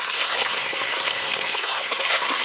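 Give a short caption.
Papaya leaves and stems being torn and snapped by hand, a run of sharp irregular snaps.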